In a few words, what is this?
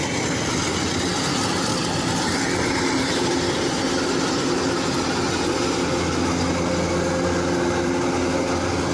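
combine harvester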